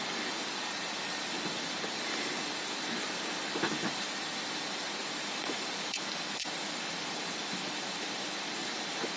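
Steady faint hiss of room tone, broken by three sharp clicks close together about five and a half to six and a half seconds in, the last two the loudest.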